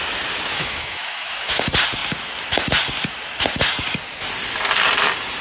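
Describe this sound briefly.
A steady hiss with scattered sharp clicks and knocks, changing abruptly several times.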